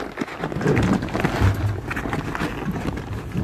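Eight-week-old Rottweiler puppies scuffling in a nylon dog bed: fabric rustling and crinkling with small scrabbling clicks, and low grumbling starting about half a second in.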